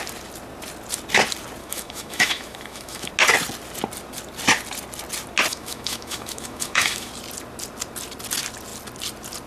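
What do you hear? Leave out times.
Hands-on vegetable preparation.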